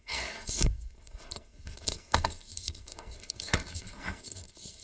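Rustling, scraping and knocking handling noise from a phone being carried and moved about by hand, with scattered sharp clicks.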